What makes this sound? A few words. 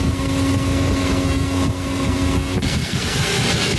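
motorboat engine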